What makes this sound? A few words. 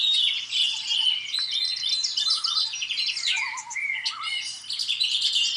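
songbirds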